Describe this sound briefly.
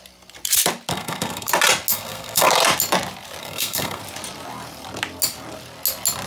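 Two Beyblade spinning tops whirring as they spin across an orange plastic stadium, with repeated sharp clicks and knocks as they collide and scrape against each other.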